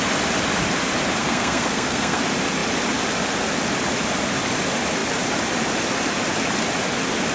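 Steady rush of water spilling over a low river weir.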